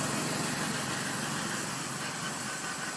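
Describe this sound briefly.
A steady low hum like an idling engine, over continuous background noise with a thin, high, constant tone.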